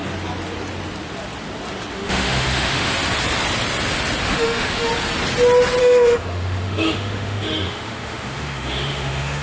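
Rain hissing on a street, then the louder spray of tyres on a wet road with traffic going by. A vehicle horn sounds, short at first and then held for about a second, near the middle. Afterwards a lower traffic rumble continues.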